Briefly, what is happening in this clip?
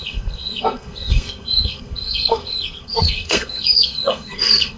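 Chukar partridge hen calling from her nest.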